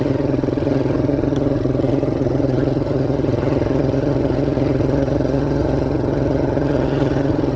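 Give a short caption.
Two-stroke dirt bike engine idling close by, holding one steady pitch.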